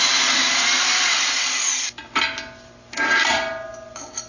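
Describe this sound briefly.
Hole saw on a tubing notcher cutting through a metal tube.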